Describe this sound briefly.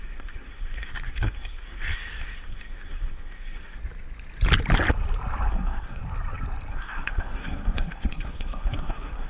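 Seawater sloshing and splashing around an action camera at the sea surface.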